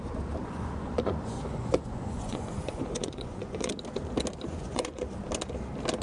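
A hand tool tightening a wheel-arch liner bolt: a run of irregular sharp metal clicks over a steady low rumble.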